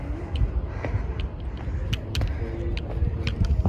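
A low rumble of wind buffeting a handheld phone's microphone, with scattered light clicks and a single sharp handling thump at the very end.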